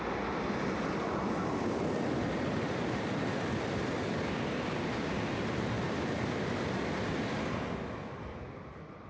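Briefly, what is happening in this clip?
Tokaido Shinkansen train passing through a station at high speed without stopping.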